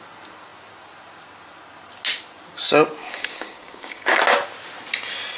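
Small flush cutters snipping through thin 0.45 mm wire: one sharp click about two seconds in.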